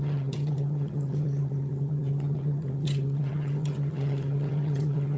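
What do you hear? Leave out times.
A steady low electrical hum, with a few faint light clicks.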